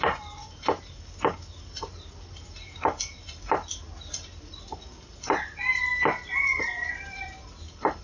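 A kitchen knife slicing straw mushrooms on a wooden chopping board: about ten sharp knocks of the blade on the board at an uneven pace.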